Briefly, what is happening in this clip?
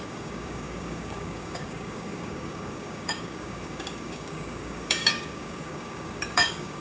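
Metal spoons clinking against ceramic bowls and plates as people eat.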